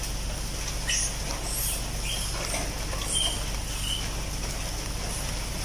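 Steady hiss of light rain, with a few short high squeaks from macaques about one to four seconds in.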